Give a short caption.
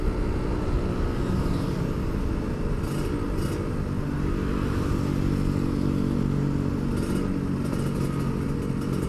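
Kawasaki Ninja RR motorcycle engine running under way at cruising speed, heard from the rider's seat with wind rushing past.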